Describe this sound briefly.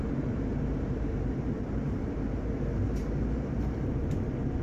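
Solaris Urbino 12 IV Hybrid city bus driving, heard from inside the cabin: a steady rumble of drivetrain and road noise with a few steady low tones, and scattered light clicks throughout.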